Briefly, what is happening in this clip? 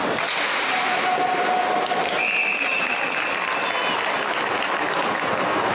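Ice hockey game in a rink: a steady din of crowd voices and skates on ice, broken by sharp cracks of sticks and puck against the boards.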